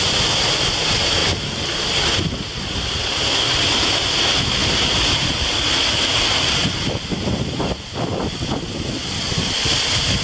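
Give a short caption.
Loud, steady rushing of waterfalls and a stream swollen by heavy autumn rain. The sound changes abruptly several times as the water source changes.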